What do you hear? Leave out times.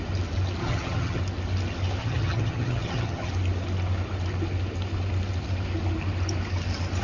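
Seawater washing and lapping against the rocks of a breakwater, a steady sound of moving water with a steady low rumble underneath.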